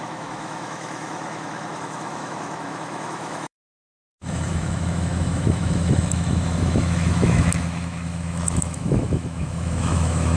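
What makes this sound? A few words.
aircraft engine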